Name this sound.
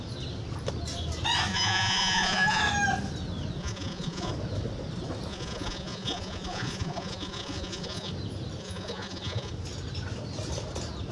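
rooster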